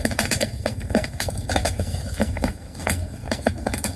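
Dry leaves and twigs crackling and snapping in quick, irregular clicks as puppies paw and nose through the leaf litter.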